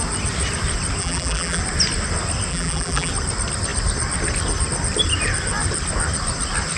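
Insects trilling steadily in a continuous high, finely pulsed note over a low rumble, with a few short high chirps, one falling in pitch about five seconds in.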